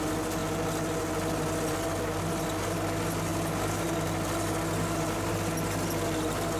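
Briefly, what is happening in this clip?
MTZ-50 tractor's four-cylinder diesel running steadily under way, heard from inside the cab, with a steady whine over the engine note.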